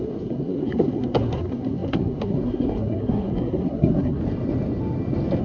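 Inside a moving car: a steady rumble of engine and tyre noise, with scattered light clicks and rattles from the cabin.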